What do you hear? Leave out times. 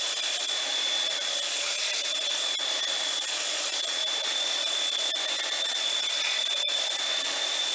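Handheld belt sander running on a wooden panel, the sanding belt rubbing across the wood under a steady high motor whine.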